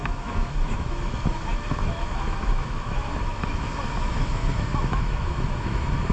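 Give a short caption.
Wind buffeting the microphone in a steady low rumble, over the wash of choppy sea against a concrete harbour wall.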